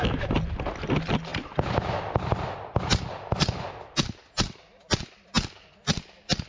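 Footsteps and rushing movement noise of a shooter running up for about three and a half seconds. Then an HK Mark 23 .45 ACP pistol with an Octane 45 HD suppressor firing at an even pace, about two suppressed shots a second, eight shots in all.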